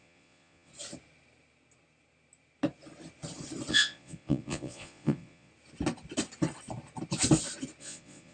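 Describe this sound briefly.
Handling noise of wrapped trading-card packs being pulled out of a shelved box. A few scattered clicks come first.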